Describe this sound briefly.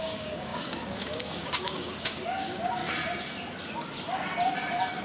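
Soft animal coos at a middle pitch.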